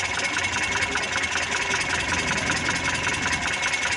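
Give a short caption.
Mitsubishi Colt T120 four-cylinder petrol engine idling steadily with a quick, even ticking, as its distributor is turned by hand to set the ignition timing.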